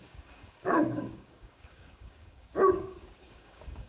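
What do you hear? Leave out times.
A dog barking.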